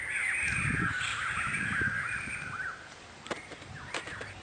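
A group of birds calling loudly, many short arching calls overlapping for about three seconds before dropping away. Near the end come two sharp clicks.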